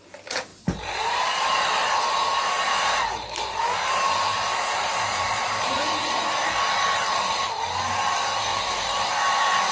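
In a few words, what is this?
hair dryer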